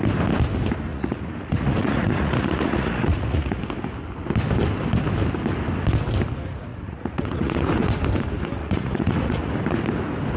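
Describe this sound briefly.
Aerial fireworks display.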